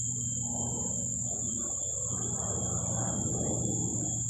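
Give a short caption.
Low, steady drone of an airplane passing overhead.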